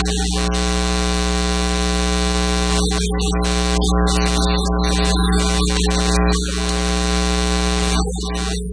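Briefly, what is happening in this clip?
Steady electrical mains hum with a stack of evenly spaced overtones.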